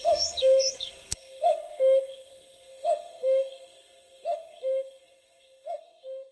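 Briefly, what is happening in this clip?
Common cuckoo calling its two-note 'cuck-oo'.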